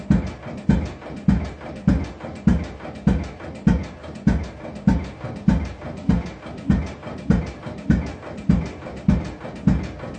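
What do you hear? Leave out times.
6 hp Famous hit-and-miss stationary engine running warmed up.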